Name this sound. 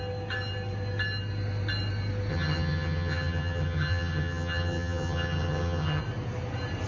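diesel locomotive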